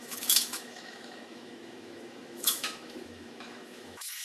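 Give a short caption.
A few short, loud hissing bursts of work on the steel parts.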